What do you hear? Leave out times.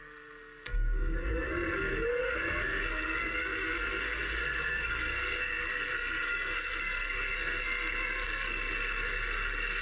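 Fairchild J44 turbojet starting and running.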